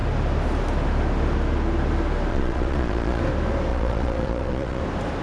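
Steady rush of a nearby waterfall: a loud, even noise of falling water with a deep rumble underneath.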